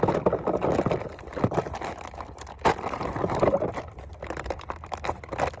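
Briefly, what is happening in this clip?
Clear plastic bag of boilies crinkling and crackling as it is handled close to the microphone, an irregular run of crackles and rustles.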